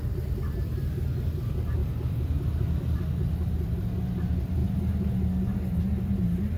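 Off-road vehicle engine running with a heavy low rumble; a steady drone settles in about halfway through and wavers slightly in pitch.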